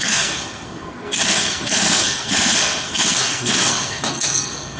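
About six short hissing spray blasts in quick succession over transmission valve body parts, each starting sharply and fading, followed by a few light clicks near the end.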